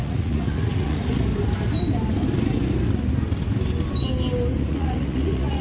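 Busy street traffic: the engines of nearby motorcycle tricycles and cars running in a steady low rumble, with people's voices in the background.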